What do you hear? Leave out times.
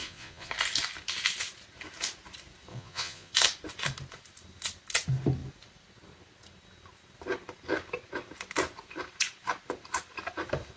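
Pomelo segment membrane being peeled apart by hand: faint, scattered tearing and crackling ticks.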